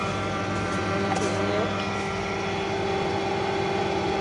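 Small electric screw oil press (expeller) running steadily with a constant motor hum while pressing roasted sesame seeds into oil.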